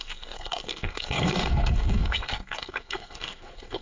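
Close-miked biting and chewing of a pan-fried dumpling, with many small wet mouth clicks throughout. A louder, low, muffled stretch of mouth noise lasts about a second in the middle.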